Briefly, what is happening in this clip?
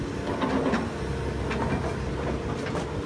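Hydraulic excavator's diesel engine running steadily.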